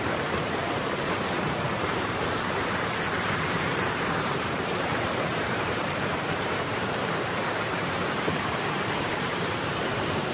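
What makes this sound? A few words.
stream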